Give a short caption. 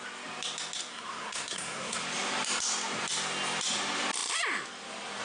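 Metal tapping and clinking on a stripped four-cylinder engine block.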